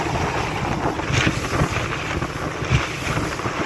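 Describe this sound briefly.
Wind buffeting the microphone over the rush of sea water around a small fishing boat's hull.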